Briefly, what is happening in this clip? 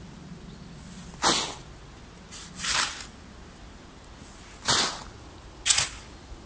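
Steel spade digging sandy soil.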